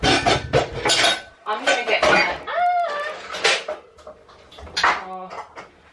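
Kitchen dishes and cutlery clattering as they are handled: a quick run of knocks and clinks in the first half, then a few single clinks.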